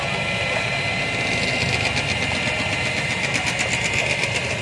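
Steady whirring of a small motor, with a fast even ticking joining in about halfway through.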